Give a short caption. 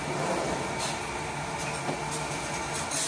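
A steady mechanical hum with occasional sharp clinks and knocks of cookware: a spatula against a pan and pots being handled on the stove.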